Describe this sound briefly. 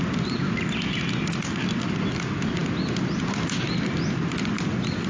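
Wood fire burning in a steel oil drum, crackling and popping at irregular moments over a steady low rush, with a few faint bird chirps.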